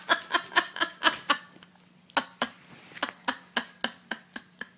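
A plastic bottle of valerian root supplements rattling as a cat grips and kicks at it: a quick run of short rattles about four a second, with a brief pause about two seconds in.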